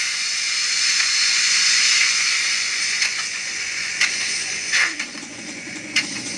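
Steam hiss from an N-scale BR 18 model steam locomotive standing at the platform. About five seconds in, a steady motor hum sets in as the locomotive starts to move off, with sharp clicks about once a second.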